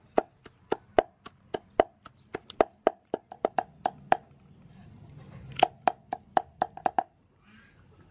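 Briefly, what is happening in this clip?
Cleaver chopping soaked red chillies into a paste on a wooden chopping block.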